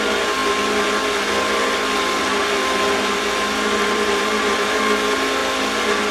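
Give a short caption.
Vitamix blender running steadily at high speed, blending a thick hummus mixture with the tamper pushed into the container.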